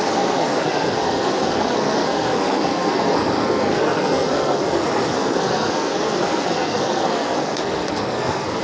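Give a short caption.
Steady rushing of a fast-flowing river over shallows.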